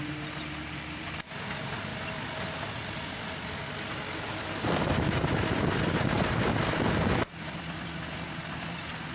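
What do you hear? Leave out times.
Ashok Leyland Ecomet truck's engine running steadily with road noise, heard from inside the cab while driving.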